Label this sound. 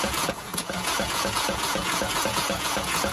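car engine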